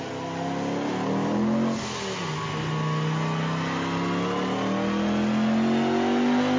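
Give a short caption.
Turbocharged engine of an engine-swapped Porsche 944 running on a rolling-road dyno, revving up and down again and again.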